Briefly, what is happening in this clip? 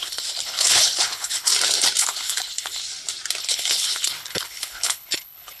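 Strips of thin plastic bags of resin diamond-painting drills crinkling and rustling as they are handled.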